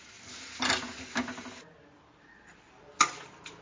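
A metal spoon scraping and knocking against a kadhai as the pickle is stirred. There are a few short scrapes about a second in, a quiet pause, then one sharp knock near the end.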